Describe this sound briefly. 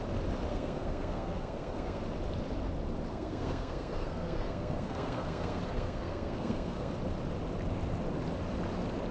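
Waves and surf breaking, with wind buffeting the microphone.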